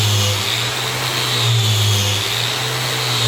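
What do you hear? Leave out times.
Angle grinder running with a brush disc pressed against a softwood board, brushing the surface to raise its grain. The motor whine, with a scrubbing hiss, dips and rises in pitch as the disc is swept back and forth under changing load.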